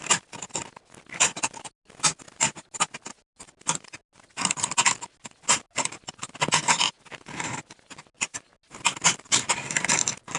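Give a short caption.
Scissors snipping through strips of a thin green plastic bottle: many short, sharp cuts at an irregular pace.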